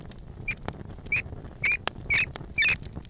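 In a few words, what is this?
mouse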